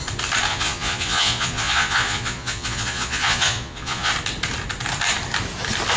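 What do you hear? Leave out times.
A 3×3 Rubik's cube being turned by hand in quick moves.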